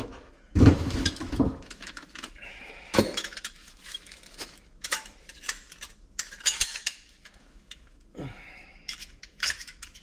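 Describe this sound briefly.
Loose metal and plastic hardware clinking and clattering as it is handled and sorted.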